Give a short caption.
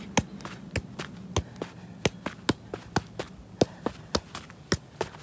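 A size 4 football being juggled in keepy-ups.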